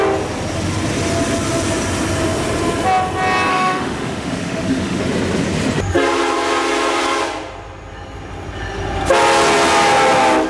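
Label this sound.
train horn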